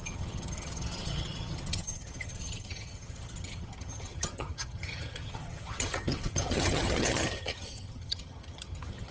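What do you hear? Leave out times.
Bicycle bumping down a short flight of stairs, its frame and parts rattling and clanking over the steps.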